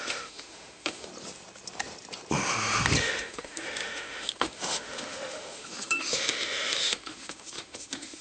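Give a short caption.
Metal worm-drive hose clamps being tightened with a 5/16 nut driver: many small metallic clicks and taps of the driver on the clamp screws, with a few longer rasping scrapes as the clamps are turned down.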